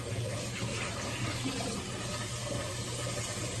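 Kitchen tap running steadily into the sink, over a low steady hum.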